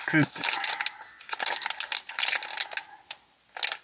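Plastic chocolate-bar wrapper crinkling in short, irregular rustles as it is handled and turned over in the hands.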